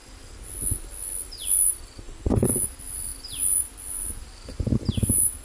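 Forest ambience: an insect's high pulsing buzz repeats about twice a second, and a short call drops in pitch about every two seconds. A low muffled rumble of handling noise on the microphone comes a little under two and a half seconds in and again near the end.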